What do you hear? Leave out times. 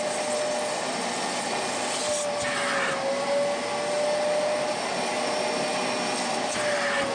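Wet extraction vacuum with a wide upholstery nozzle sucking water and loosened dirt out of a cloth car seat. Its motor gives a steady whine that wavers slightly over a dense hiss of suction.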